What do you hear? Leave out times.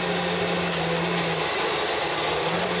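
Fiberpac 370B brash baler at work, its carrier's diesel engine and hydraulics running at a steady drone with a higher whine that wavers in pitch as the machine compresses brash into a bundle.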